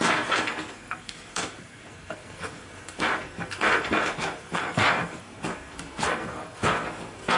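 Self-adhesive vinyl film being stretched and smoothed onto a surface: irregular plastic rustles and scrapes, with a short lull about two seconds in.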